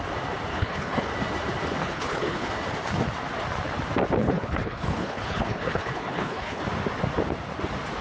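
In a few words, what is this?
train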